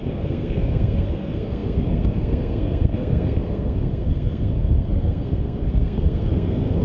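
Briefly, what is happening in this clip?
Airflow of a paraglider in flight rushing over the microphone: a steady low rumble of wind.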